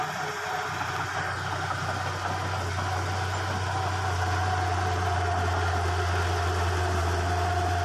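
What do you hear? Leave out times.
Komatsu crawler bulldozer's diesel engine running while it pushes earth fill.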